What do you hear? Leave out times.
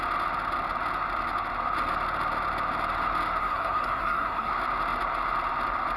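Steady wind and engine noise of a motorcycle cruising at an even speed, heard from a camera mounted on the bike.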